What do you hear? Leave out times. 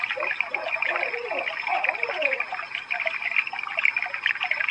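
Barred owls calling, several rising and falling hooting calls overlapping one another.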